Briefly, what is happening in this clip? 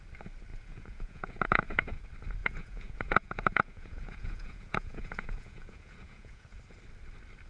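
Mountain bike rolling over a rough dirt and gravel trail: irregular rattles and knocks from the bike over bumps above a steady low rumble of the tyres.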